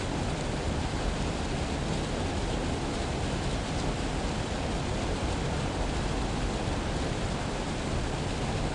Kolín, Czechia, dam and train
14 August 2017, 22:00